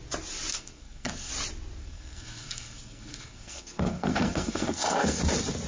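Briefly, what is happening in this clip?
A wide paint brush making soft, brief sweeping strokes across a wooden stair tread into a plastic dustpan.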